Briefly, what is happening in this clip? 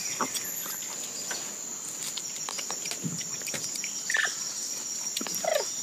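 A woolly monkey eating fruit close by: soft chewing and smacking clicks at an uneven pace.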